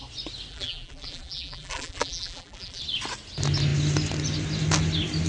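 Small birds chirping over and over, with quick falling chirps. About two-thirds of the way through a low, steady hum comes in and becomes the loudest sound, and right at the end a rooster starts to crow.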